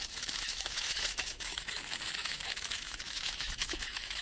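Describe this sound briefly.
Aluminum foil crinkling steadily in a dense run of fine crackles as hands fold and crumple a sheet into a cup shape.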